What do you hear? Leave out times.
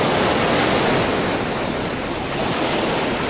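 Sea waves washing in and drawing back.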